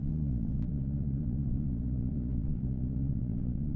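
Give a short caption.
Inside a moving passenger train: the carriage's steady low rumble of running on the rails, with an even drone underneath.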